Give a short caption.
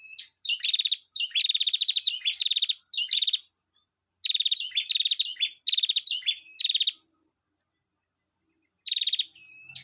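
Female prenjak (prinia) giving its long 'tir' call.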